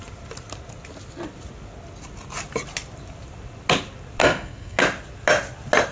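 Cleaver chopping fish on a thick wooden chopping board: five sharp chops about two a second, starting about four seconds in. Before them come faint clicks and handling noises.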